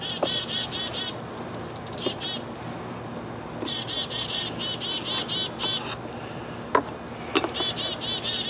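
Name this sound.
bird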